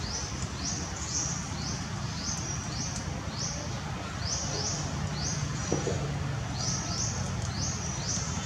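Forest ambience: a short, high, buzzy chirp repeated about twice half a second in runs, over a steady low rumble.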